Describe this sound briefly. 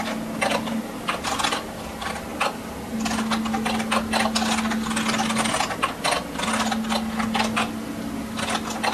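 Rapid typing on a computer keyboard: a dense, uneven run of keystroke clicks, with a low steady hum that comes and goes.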